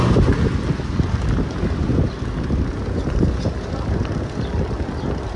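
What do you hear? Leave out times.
Wind buffeting the microphone and tyre rumble from a road bike riding along a paved street.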